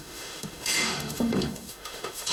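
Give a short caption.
Steel ring spanner and a long steel bar clinking against a seized front-suspension bolt.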